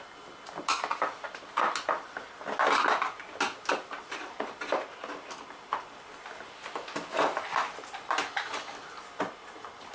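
Irregular clicks, taps and light clatter of screwdrivers and hands working the screws of a dishwasher's plastic inner door panel, with a denser rattle a little past two seconds in.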